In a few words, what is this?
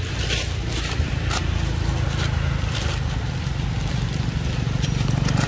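outdoor ambience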